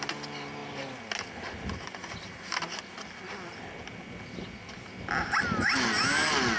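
A few sharp clicks and knocks, then, about five seconds in, a loud stretch of animal calls whose pitch slides up and down in overlapping arches.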